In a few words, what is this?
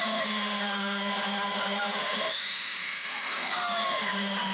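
rotary tool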